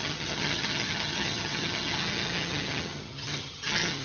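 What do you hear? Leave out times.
A Ford 351 Windsor V8 in a 1968 F-100 pickup running as the truck creeps forward, with a few surges of throttle. It has a fresh HEI distributor with timing set at 15 degrees.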